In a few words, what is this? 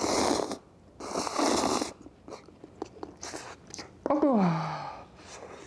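noodle slurping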